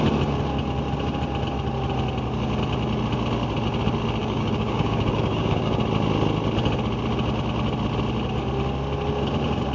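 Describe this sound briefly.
Snowmobile engine running under way, heard from the rider's seat.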